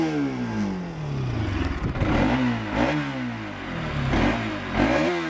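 Bajaj Pulsar RS200's single-cylinder engine, breathing through its stock air filter, revved in quick throttle blips: about five times the pitch jumps up and glides back down toward idle.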